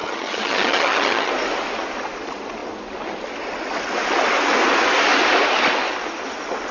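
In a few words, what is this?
ocean waves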